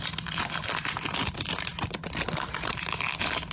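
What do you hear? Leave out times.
Foil Pokémon booster-pack wrapper being torn open and crinkled.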